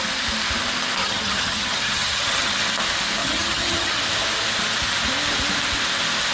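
Peppers, onion and tomatoes sizzling steadily in a frying pan, with a couple of sharp knife taps on the cutting board.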